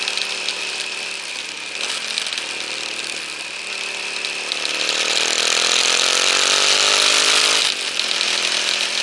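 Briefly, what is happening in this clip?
KTM 950 Adventure's V-twin engine running under load.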